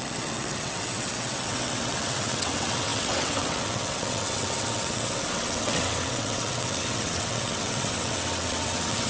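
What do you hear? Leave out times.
Caterpillar 330D excavator's diesel engine running steadily as it tears into a building.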